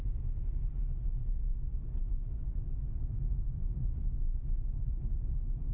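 Steady low rumble of a car's engine and tyres on the road, heard from inside the cabin while driving slowly.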